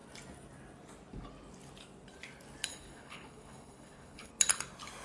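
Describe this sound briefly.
Tableware sounds of a meal eaten by hand: quiet handling of food on plates.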